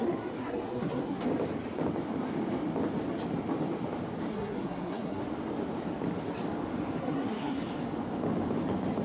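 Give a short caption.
Osaka Municipal Subway 20 series train running between stations, heard from inside the car: a steady rumble of wheels on rails.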